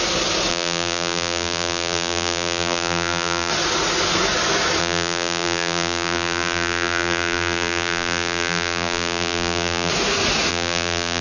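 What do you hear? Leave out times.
Steam hissing steadily as it escapes from around the cylinder and valve gear of a 1915 Baldwin 0-6-2T steam locomotive.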